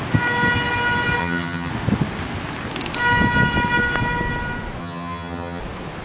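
Subway train horn sounding two steady blasts, the second a little longer, about three seconds apart, over wind and track rumble.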